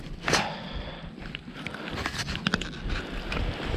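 Small clicks and rustles of a hooked bass being handled and a tail-spinner lure worked free with pliers, over light wind noise on the microphone. One sharper click comes about half a second in, and a quick run of clicks near three seconds.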